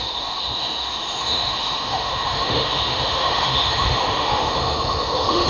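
Distant diesel multiple unit approaching along the line, a faint low rumble that grows slowly louder.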